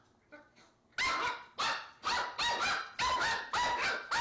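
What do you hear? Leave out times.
Border terrier puppy barking at a broom.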